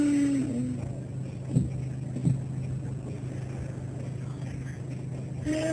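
A steady low engine hum, with a drawn-out falling voice at the start and again near the end, and two short knocks about two seconds in.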